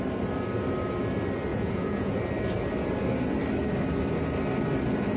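A steady, even mechanical drone with no clear rhythm, holding at one level throughout.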